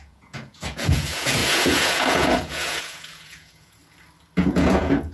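An electric kettle and its parts being handled and set down on a table: a few knocks and clunks, then a couple of seconds of rubbing and rustling handling noise, and more clunks near the end.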